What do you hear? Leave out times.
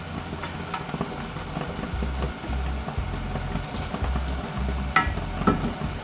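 Cabbage curry with coconut milk sizzling and bubbling in a saucepan while it is stirred with a wooden spoon, which knocks lightly against the pan a few times.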